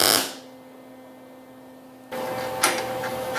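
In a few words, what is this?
MIG welder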